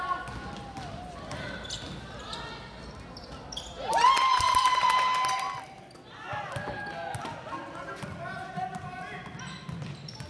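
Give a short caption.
Live sound of a basketball game in a gym: spectators' voices shouting and calling, with a ball bouncing on the court.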